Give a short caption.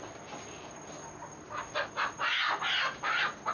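Chicken squawking in alarm.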